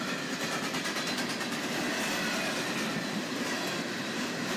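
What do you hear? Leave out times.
Empty coal cars of a Union Pacific freight train rolling past at steady speed: a continuous, loud noise of steel wheels on rail, with faint wavering high squeals from the wheels.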